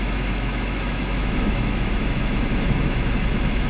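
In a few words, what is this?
vehicle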